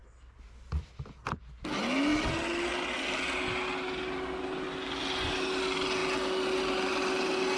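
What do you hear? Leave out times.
Knocks and rattles of branches being handled at an electric garden shredder.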